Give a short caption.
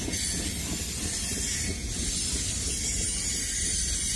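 Freight train cars (tank cars, boxcars and hopper cars) rolling past: a steady low rumble of steel wheels on rail.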